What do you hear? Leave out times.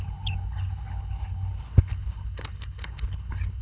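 Steel barber's scissors snipping moustache hair cut over a comb, in quick runs of several crisp snips separated by short pauses.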